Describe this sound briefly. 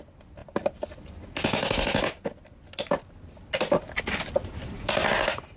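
Claw hammer striking a chisel into dried chaga mushroom (Inonotus obliquus, the birch conk) on a wooden board, in quick flurries of rapid blows with short pauses between, chipping the hard fungus apart.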